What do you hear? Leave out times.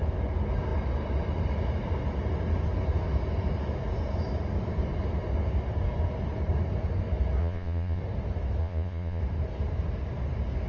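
Freight train wagons rolling steadily across a railway bridge: a continuous, even rumble that carries on throughout.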